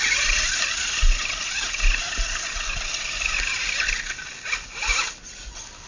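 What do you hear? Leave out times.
Brushed electric motor of a small 1/10 FS Racing Marauder RC monster truck, running on a 3S LiPo, whining on and off as it is driven, its tyres churning through deep dry leaves with a crackling rustle.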